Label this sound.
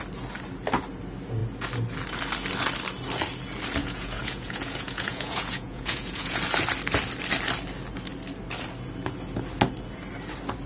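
plastic packaging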